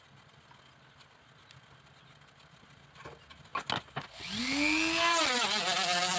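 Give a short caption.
Small cordless drill fitted with a sanding drum: a few sharp clicks as it is handled.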